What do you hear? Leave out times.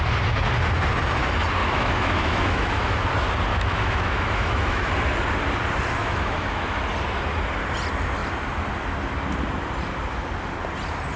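Boeing 737 jet airliner's engines at takeoff power during the takeoff roll and lift-off.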